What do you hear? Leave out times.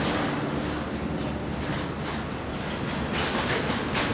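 Double-stack intermodal well cars of a BNSF freight train rolling past close by: a steady rumble of steel wheels on rail, with frequent clicks and knocks.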